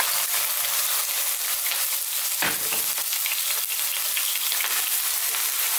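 Diced onion sizzling in hot olive oil in a frying pan. A steady high hiss starts abruptly as the onion hits the oil. There is a brief dull bump about two and a half seconds in, and near the end a wooden spatula stirs the onion.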